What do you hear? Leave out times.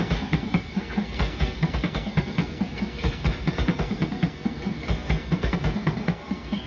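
Taiwan Railway electric multiple-unit commuter train running past on the station tracks, its wheels clattering over rail joints and points.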